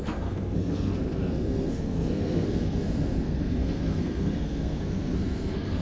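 Steady low rumble of a railway wagon rolling along the track, with a faint click shortly after the start.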